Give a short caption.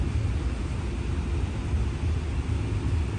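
Steady low rumble of a CityLYNX Gold Line streetcar running along its track, heard from inside the passenger cabin.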